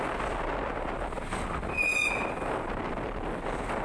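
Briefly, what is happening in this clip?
Wind rushing over the microphone of a moving vehicle, a steady rumble of wind and road noise.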